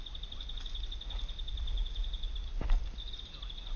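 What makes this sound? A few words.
insect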